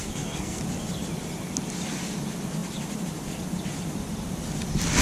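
Wind buffeting the microphone, a steady low rumble. Near the end a sudden, much louder rush of noise.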